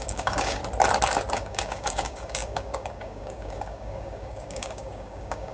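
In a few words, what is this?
food wrapper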